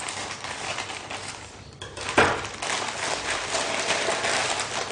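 Scissors snipping through a thin plastic courier mailer, then the plastic bag crinkling and rustling as it is handled and pulled open, with one sharp, loud crinkle about two and a half seconds in.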